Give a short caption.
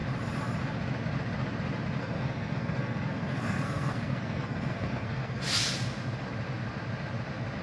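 CC201-class (GE U18C) diesel-electric locomotive idling at a standstill with a steady low engine rumble.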